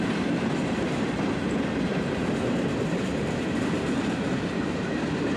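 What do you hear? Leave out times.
Freight cars rolling past: a loud, steady rumble of steel wheels on the rails.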